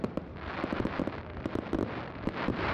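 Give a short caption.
Fireworks display: dense, rapid crackling and popping from crackling-star shells, coming in waves.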